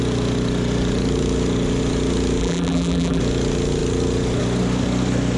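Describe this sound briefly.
Craftsman two-stage snowblower's gas engine running steadily up close.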